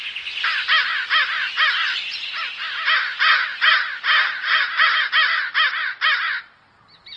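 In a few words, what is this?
crow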